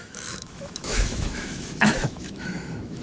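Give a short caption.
Spinning reel wound hard against a hooked fish on a bent rod, its gears whirring in spells, with several sharp clicks and knocks of handling.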